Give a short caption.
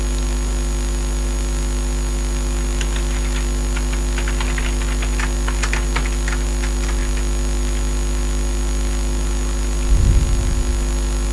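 Computer keyboard typing in scattered runs of key clicks, over a steady, fairly loud electrical mains hum.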